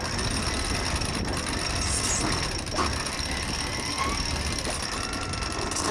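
Sailboat winches turning as the halyard and topping lift are tailed by hand to hoist a crew member up the mast, with a few faint, irregular pawl clicks over a steady low rumble of wind on the microphone.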